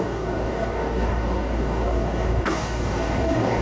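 Osaka Metro 66 series train running at reduced speed, heard from inside the car: a steady rumble of running noise with faint tones over it, and one sharp click about two and a half seconds in.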